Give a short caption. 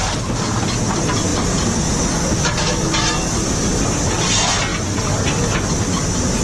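Cab noise of an LNER Class A4 steam locomotive on the move, a loud steady rush of running noise and steam hiss. A coal shovel scrapes into the tender and throws into the firebox.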